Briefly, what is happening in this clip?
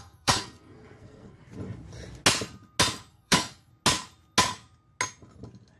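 Big hammer striking a steel plate clamped on a railroad-rail anvil to bend it over.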